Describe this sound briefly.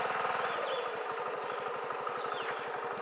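TVS XL100 moped's small single-cylinder four-stroke engine running steadily while riding.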